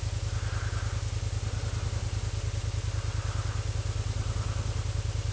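Kymco AK550 scooter's parallel-twin engine idling steadily with an even, fast pulse while the bike stands still.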